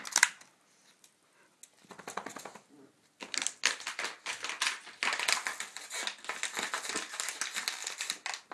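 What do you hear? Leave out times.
A dog pawing and mouthing a crinkly plastic toy: crackling and crinkling in long, irregular bouts with short quiet gaps between.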